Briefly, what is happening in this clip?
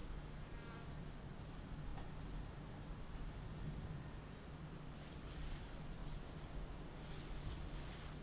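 Steady high-pitched chorus of insects chirping without a break.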